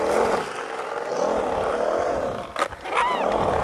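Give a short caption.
Skateboard wheels rolling over a concrete skatepark, a continuous rumble.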